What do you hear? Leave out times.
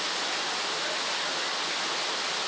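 Heavy tropical downpour.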